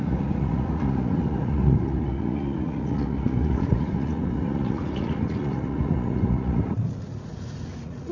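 Cooking oil poured in a steady stream from a metal can into a large, empty aluminium cooking pot, stopping about seven seconds in. A child's voice is heard briefly near the end.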